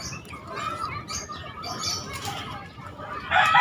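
A rooster crowing loudly, starting about three and a half seconds in, after a stretch of faint background sound.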